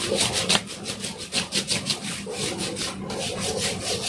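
Hands rubbing body serum into bare skin in quick back-and-forth strokes, about five a second.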